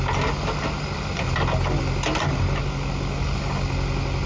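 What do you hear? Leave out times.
JCB 3DX backhoe loader's diesel engine running and working under load as the backhoe digs, its hum rising and easing with the hydraulics. Scattered sharp clanks and knocks come from the bucket and arm striking soil and metal.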